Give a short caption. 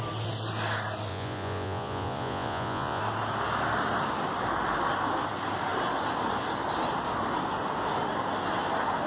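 Road traffic on a busy city street: vehicles passing.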